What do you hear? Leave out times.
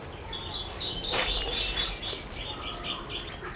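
Small birds chirping in quick twittering runs of short, high notes for most of the stretch, with scattered sharp clicks and knocks and a steady high hiss behind.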